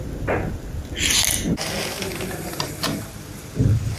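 Small plastic model-car parts being handled in gloved fingers: a few faint clicks, a sharper click about one and a half seconds in, and a soft low knock near the end.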